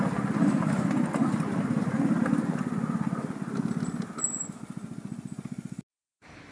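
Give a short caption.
Narrow-gauge train on the move, heard from a carriage: a steady rumble and rattle of wheels on rails with a few sharp clicks.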